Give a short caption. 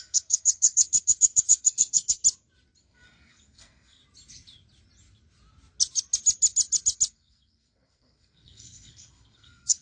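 Velvet-fronted nuthatch singing.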